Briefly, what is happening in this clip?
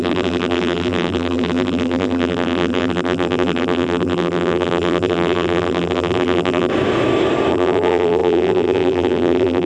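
Airbus A380's four turbofan engines running as the airliner taxis past.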